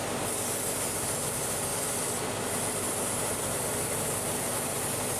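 Small airbrush compressor running steadily, with the hiss of air and colour spraying from the airbrush. The hiss dips briefly twice, about half a second and about two seconds in.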